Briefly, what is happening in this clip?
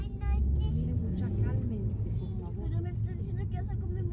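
Steady low rumble of a car cabin in slow traffic, with indistinct voices talking over it.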